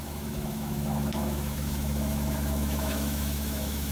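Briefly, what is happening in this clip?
A steady low mechanical hum, engine-like, runs throughout while a pile of cut hair burns in an open barrel grill.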